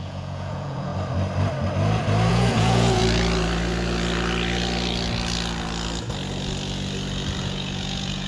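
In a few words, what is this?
ATV engine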